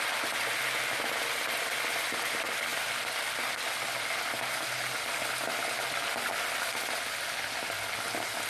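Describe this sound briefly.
Braised adobo chicken wings deep-frying in a pot of hot oil: a steady sizzle full of small pops and crackles, easing slightly over time.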